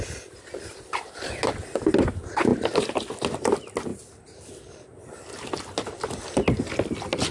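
Footsteps on a concrete footpath while walking, with scattered irregular clicks and knocks, quieter for a moment about halfway through.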